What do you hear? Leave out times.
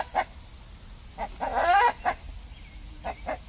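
Chickens clucking in repeated short runs of rapid notes.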